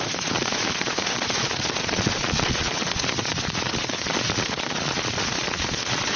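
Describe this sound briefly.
Steady rain falling on open farm fields: a dense, even hiss made of many fine drop impacts.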